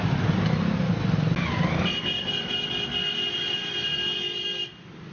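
Motorcycle engines running as bikes are ridden through deep mud, followed by a steady high-pitched tone of about three seconds that cuts off suddenly near the end.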